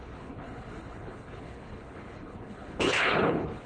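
A single hard, loud knock about three seconds in that rings off over most of a second, over low room noise.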